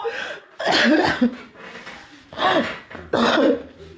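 A person coughs three times: short, harsh coughs about a second apart.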